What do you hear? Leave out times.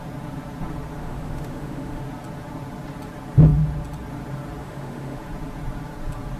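Steady low hum and hiss of a computer recording microphone, with a few faint mouse clicks.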